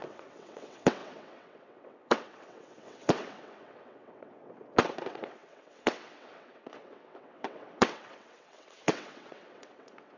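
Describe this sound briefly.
Weco Stormy Flash firework going off.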